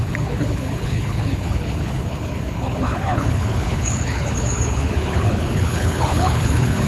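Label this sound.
road traffic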